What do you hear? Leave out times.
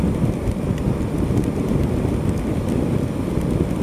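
Steady, loud rush of wind and heavy rain on a motorcycle rider's action-camera microphone at highway speed, about 100 km/h, a dense low rumble with no distinct events.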